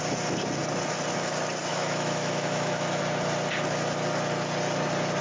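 Flux-core wire arc welding: a steady sizzling hiss from the arc, over the even hum of a Miller Trailblazer engine-driven welder running.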